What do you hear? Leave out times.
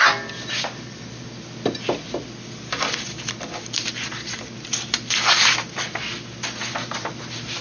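Diamond paddle hone filed in quick back-and-forth strokes along the steel blade of a guillotine paper cutter, sharpening the edge in place.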